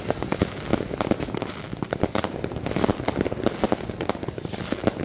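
Fireworks going off: a dense run of crackles and pops, many small bangs a second.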